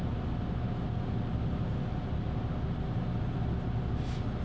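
Steady low mechanical hum of the workshop's background machinery or ventilation, with a faint short pencil scratch on the wooden plank about four seconds in.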